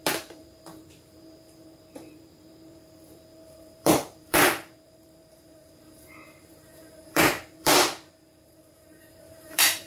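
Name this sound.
dough scraper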